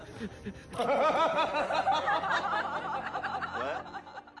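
Laughter: a long run of chuckling that fades out near the end.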